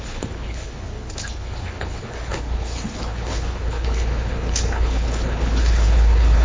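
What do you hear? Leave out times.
Wet eating sounds: scattered clicks and squelches of soft khichdi being mixed and scooped by hand on a steel plate, and chewing, over a steady low hum.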